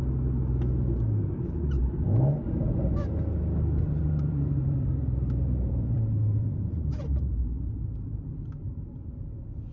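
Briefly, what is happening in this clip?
Nissan 370Z's 3.7-litre V6 with a modified exhaust, heard from inside the cabin, droning steadily while cruising.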